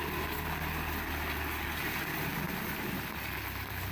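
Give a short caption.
Heavy rain falling steadily, a dense patter of drops.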